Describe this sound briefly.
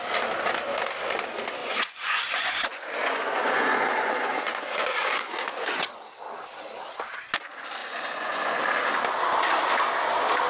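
Skateboard wheels rolling on concrete, with sharp clacks of the board striking the ground several times.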